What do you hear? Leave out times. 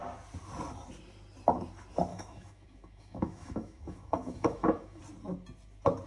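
Hands mixing wet poori dough in a glass bowl: irregular knocks and clicks of fingers and dough against the glass.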